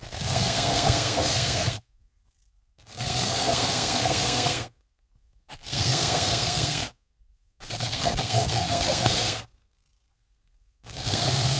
Sound effects > Objects / House appliances
Cat brush brushing sofa - MS RAW
Recorded 2025 05 14 for Dare 2025-08 on the theme of friction specifically on fabrics. When my room-mate cleaned the couch from all the cat hair, by using the cat brush, I figured it might be a first recording of such an event, so I remade it. The couch's cover is a thick and tight fabric, the brush is plastic with metal brushes. I clamped my zoom h2n on the brush pointing towards it. Set in MS raw mode. So left is mid, right is side. To be converted to regular stereo or mono. It drew the cat's attention, wanting to be brushed, so you might hear her purring and bumping into the setup.
brush, brushing, cat-brush, Dare2025-08, fabric, Friction, H2n, MS, MS-RAW, RAW